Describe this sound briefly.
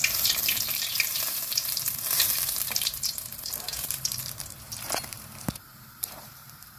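Chicken samosas deep-frying in hot oil in an aluminium kadai.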